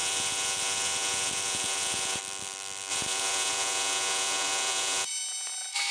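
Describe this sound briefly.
AC TIG welding arc on aluminum from an HTP Invertig 221, buzzing steadily in long runs. It stops and starts again several times.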